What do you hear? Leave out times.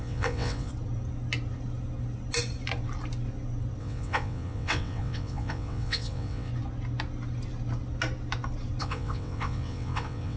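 A plastic rice paddle knocking and scraping against a glass pot while thick champorado (chocolate rice porridge) is stirred.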